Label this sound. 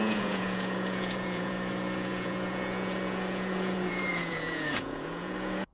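juicer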